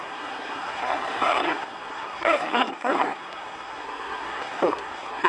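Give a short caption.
RadioShack 20-125 portable radio run as a ghost box, sweeping through stations.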